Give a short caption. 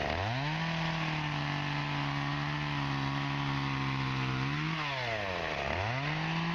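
Homelite chainsaw running at high speed while cutting tree branches.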